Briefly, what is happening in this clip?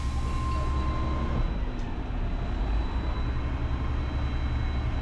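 Front-load garbage truck's diesel engine running with a hydraulic whine while the ejector blade is cycled back.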